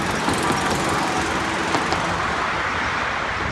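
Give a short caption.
Steady road-traffic noise from cars passing on a wide multi-lane city road.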